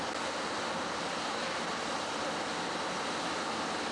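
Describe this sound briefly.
Diesel railcar's engine running steadily.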